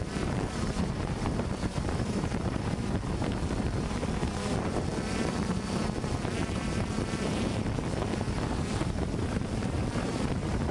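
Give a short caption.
Multirotor drone's motors and propellers running, heard from its onboard camera.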